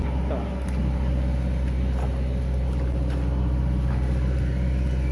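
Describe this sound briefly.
Hitachi EX200 long-arm excavator's diesel engine running steadily at an even pitch, with a few faint clicks scattered over it.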